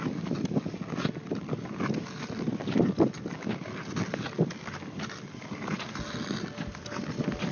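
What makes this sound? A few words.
ice skates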